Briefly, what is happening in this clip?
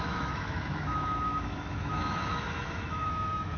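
XCMG XDE130 mining dump truck backing up, its reverse alarm giving repeated steady beeps over the drone of its diesel engine.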